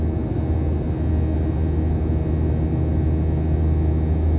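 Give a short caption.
Boeing 737-800's CFM56-7B turbofan engines and airflow heard inside the cabin beside the wing in flight: a steady low drone with several steady whining tones above it and no change in power.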